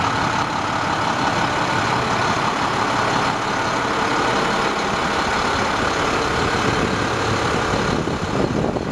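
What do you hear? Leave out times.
International DT466 inline-six diesel engine idling steadily.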